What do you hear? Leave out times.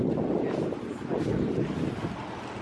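Wind buffeting the handheld camera's microphone in uneven gusts, a loud low rumble that surges and eases.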